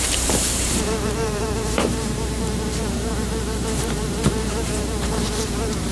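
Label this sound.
insect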